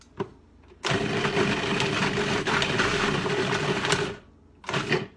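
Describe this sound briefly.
Food processor chopping roasted tomatoes, garlic and jalapeños for salsa.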